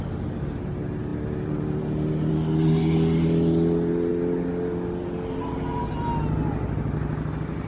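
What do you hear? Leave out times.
Motorcycles and a few cars passing one after another on a road, each engine swelling and fading as it goes by, with pitch changes as riders shift.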